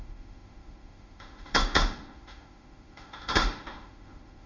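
Airsoft gun shots: a quick pair about two seconds in, then a single shot about a second and a half later, each sharp with a short ringing tail.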